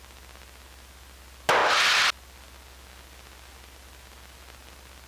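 Cockpit headset audio from the aircraft radio and intercom: a steady low hiss and hum, broken about one and a half seconds in by one loud half-second burst of static, like a radio squelch break or a keyed microphone.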